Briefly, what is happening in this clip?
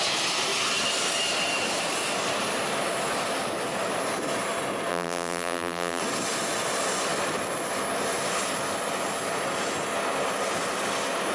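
Jet airliner engines.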